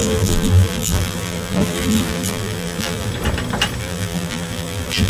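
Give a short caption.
Detroit Diesel 12V71 marine diesel idling, a steady low drone, with scattered sharp clicks and knocks from hands working at the engine.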